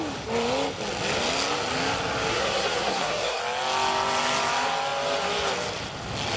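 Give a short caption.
Several demolition derby cars' engines revving hard, their pitches sweeping up and down over one another again and again.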